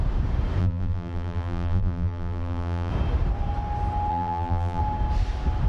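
Wind buffeting the microphone in a steady low rumble. About three and a half seconds in, a distant train's warning horn begins: one long steady high note that holds.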